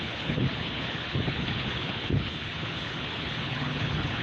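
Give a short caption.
Steady rushing noise of a vehicle driving on a wet road in the rain, tyre hiss and wind mixed together, with a few low thumps of wind buffeting the microphone.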